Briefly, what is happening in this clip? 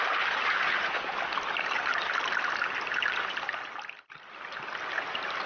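A red deer hind wading and wallowing in a muddy pool.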